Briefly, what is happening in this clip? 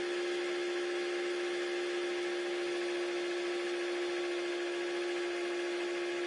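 Window air conditioner running with a loud, steady drone: a strong hum with several fixed higher tones and a hiss over it, like an aircraft engine.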